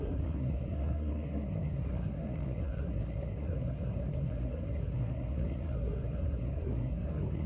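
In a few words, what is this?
truck engine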